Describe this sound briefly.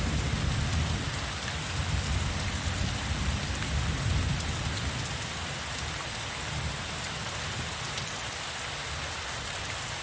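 Heavy rain falling in a steady hiss.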